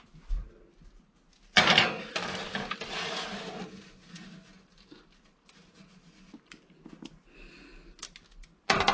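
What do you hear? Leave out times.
Metal baking tray and oven rack clattering and scraping as trays of cookies are slid into and handled in the oven, in several short stretches that start abruptly, with a low steady hum underneath.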